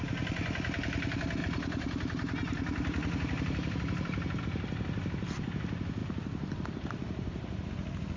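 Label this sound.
motorcycle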